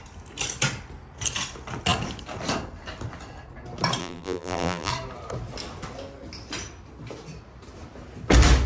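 Footsteps crunching over fallen plaster and debris on a wooden floor, irregular crackling steps. Near the end, a loud thud as a wooden panel door is shoved open.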